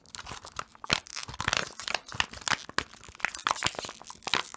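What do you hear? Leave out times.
Thin clear plastic packaging bag being crumpled and twisted in the hands, making a continuous dense crinkling and crackling.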